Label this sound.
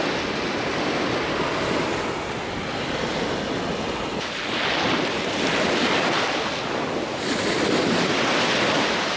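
sea waves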